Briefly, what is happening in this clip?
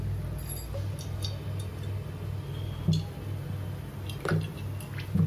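Sesame oil poured in a thin stream into a metal kadai, with a handful of short soft drips and taps scattered through, over a low steady hum.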